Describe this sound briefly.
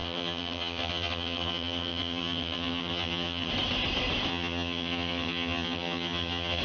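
Freight train of autorack cars rolling past: a steady rumble of wheels on rail, with a steady high-pitched tone above it.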